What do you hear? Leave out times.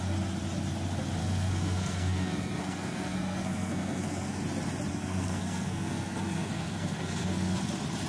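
Kubota DC70 rice combine harvesters running steadily while cutting rice: a diesel engine hum under the even noise of the cutting and threshing machinery.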